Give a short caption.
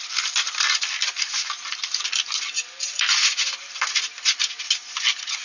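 A cardboard flat-pack box being opened and its black laminated particleboard panels slid out and laid down: irregular scraping and rustling of cardboard against board, with light taps and knocks.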